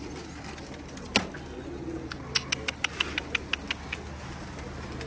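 Domestic pigeons cooing softly. There is one sharp click about a second in and a quick run of about a dozen clicks around the middle.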